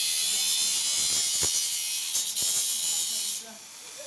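Handheld angle grinder's disc biting into steel square tubing, a loud, steady, high grinding hiss that stops about three and a half seconds in.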